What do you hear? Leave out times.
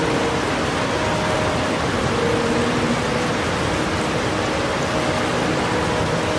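Waterfall pouring into a rocky plunge pool: a steady, even rush of falling water.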